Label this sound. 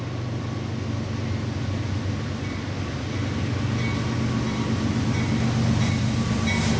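freight train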